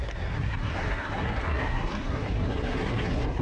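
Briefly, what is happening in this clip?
Wind rushing over an action camera's microphone as a Trek Fuel EX 8 full-suspension mountain bike rolls along a dirt forest singletrack, with tyre rumble and a few knocks from the bike over the rough trail.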